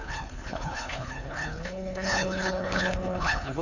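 A flock of geese honking as they fly over, many calls overlapping, with one longer held call about halfway through.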